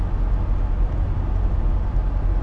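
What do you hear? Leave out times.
Steady road and engine noise inside a moving car's cabin, driving along a highway, heaviest in the low rumble.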